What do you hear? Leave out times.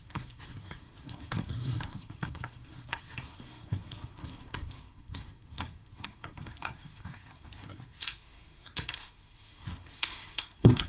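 Small screwdriver work on the plastic main body of a Dyson V11 cordless vacuum: light, irregular clicks and scrapes as tiny screws are turned out, with handling knocks of the plastic unit on the worktop.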